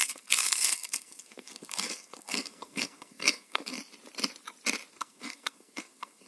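A bite into a pan-toasted bun with a crisp fried crust and melted cheese on top, then crunchy chewing, crunches coming about twice a second.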